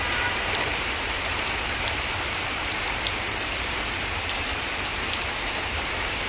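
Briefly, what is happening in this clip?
Steady rain falling on a wet street, with a dense hiss and patter of drops.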